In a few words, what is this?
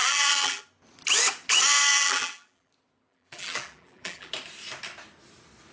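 cordless screwdriver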